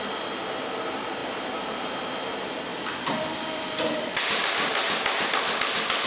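Semi-automatic hot foil stamping machine running through a stamping cycle with a steady hiss. About two thirds of the way in, the sound suddenly grows louder and an even clicking starts, about four clicks a second.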